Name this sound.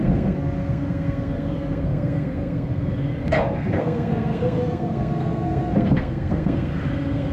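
road blocker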